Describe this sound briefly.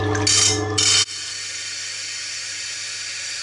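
Tormek T8 water-cooled sharpener running with a steady hum as its wheel turns through the water trough, with clicks and a few sharp knocks as the knife jig is set on the support bar and the blade is brought to the wheel.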